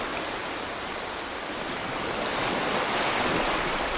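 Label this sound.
rushing noise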